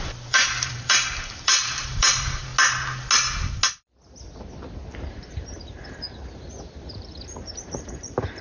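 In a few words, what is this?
knocks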